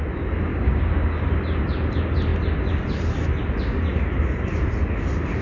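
Outdoor background with a steady low hum, and a run of quick falling chirps between about two and four seconds in, with a few faint clicks.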